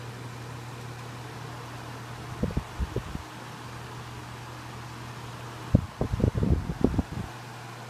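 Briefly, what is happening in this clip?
1980s Super Deluxe Envi-Ro-Temp 12-inch oscillating desk fan running on medium with oscillation: a steady motor hum under the rush of air.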